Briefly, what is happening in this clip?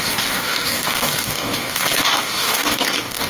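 Ribbed plastic tube crinkling and rustling as a dog pushes and noses against it, in irregular sharp scrapes and crackles, a few of them louder.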